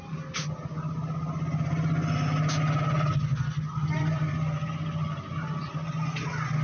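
Domestic cat purring steadily, a fast low rumble that swells for a couple of seconds near the middle, with a few faint clicks.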